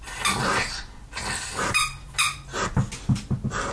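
A dog working a new squeaky ball toy, its squeaker giving several short, faint squeaks.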